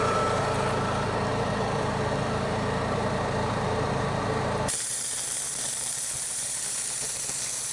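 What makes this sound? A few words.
arc welder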